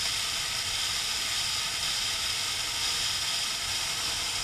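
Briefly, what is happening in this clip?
Steady rushing wind and road noise on a camera mounted on a sport motorcycle riding at speed, with the bike's engine running underneath at an even pace.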